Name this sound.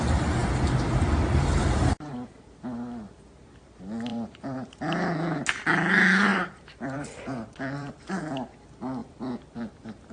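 dog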